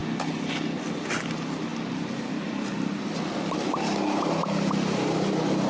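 Steady low hum of distant engine traffic, with a quick run of five short rising squeaky calls a little past the middle.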